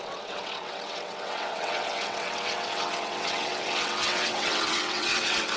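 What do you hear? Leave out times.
Offshore racing powerboat engines running at speed, a steady drone that grows louder as a boat passes close.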